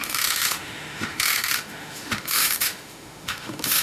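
Handheld adhesive tape runner drawn along a strip of designer paper in four short strokes about a second apart, laying down adhesive.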